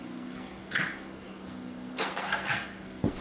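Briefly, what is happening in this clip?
Rocks being handled and set into mortar for a stone hearth wall: scrapes, clicks and knocks.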